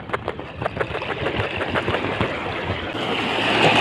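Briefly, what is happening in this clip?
Strong wind buffeting the microphone over choppy sea, with water slapping and many light clicks and knocks.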